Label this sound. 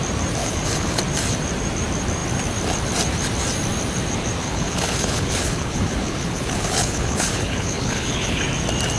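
knife chopping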